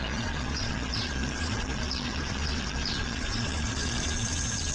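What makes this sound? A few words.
bird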